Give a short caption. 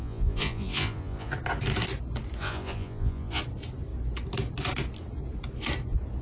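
Mini neodymium magnetic balls clicking and clattering as they are handled and snapped together, with a few longer scraping rasps as a plastic card is pushed across the block of balls.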